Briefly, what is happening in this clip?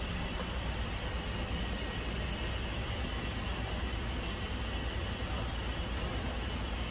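Steady low rumble of street traffic with general outdoor street noise, no single event standing out.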